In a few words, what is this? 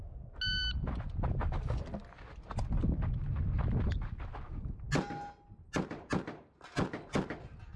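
pistol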